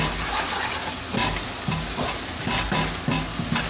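Wooden spatula stirring onions and berbere frying in oil in a nonstick pan, with a steady sizzle and several short scrapes of the spatula against the pan.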